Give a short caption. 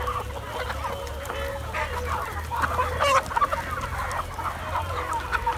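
A flock of chickens clucking, many short calls overlapping without a break.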